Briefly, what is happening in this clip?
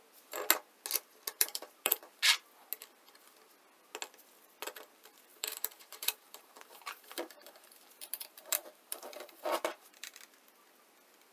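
Light metal clicks and clinks from handling an angle grinder's parts as an abrasive disc and its flange nut are fitted onto the spindle by hand.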